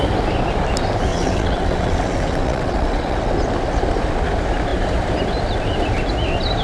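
Steady low rumble of background noise, with small birds chirping in short high calls from about two and a half seconds in.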